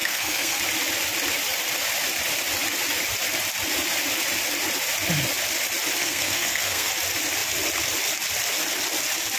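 Waterfall's rushing water, a steady hiss that stays even throughout.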